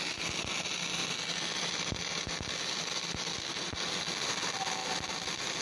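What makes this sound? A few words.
welding arc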